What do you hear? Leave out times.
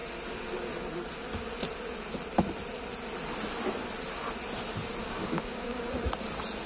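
Honeybees buzzing steadily in and around an open wooden hive, a colony under a burlap cover, with a few light knocks and rustles.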